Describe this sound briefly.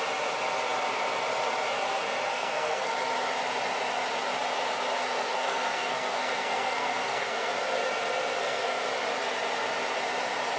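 Handheld hair dryer blowing steadily: an even rush of air with a faint steady whine.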